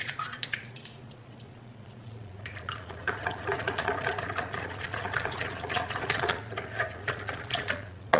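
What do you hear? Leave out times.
Wire whisk beating an egg into melted butter in a bowl.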